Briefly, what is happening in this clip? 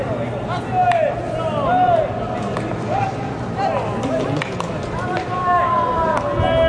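Baseball players shouting short, drawn-out calls to one another during infield fielding practice. Many high voices overlap, and each call rises and falls in pitch.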